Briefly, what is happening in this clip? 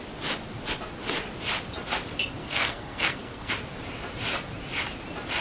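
Raw wool being teased apart by hand.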